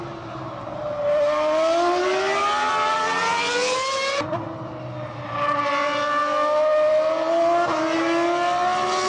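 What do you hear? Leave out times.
Ferrari Formula One car's V10 engine at high revs, its pitch climbing as it accelerates.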